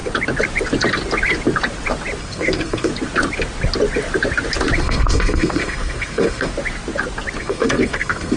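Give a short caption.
Outdoor ambience on open water: small waves lapping and ticking against a small aluminium boat, with many short bird calls. A single low thump.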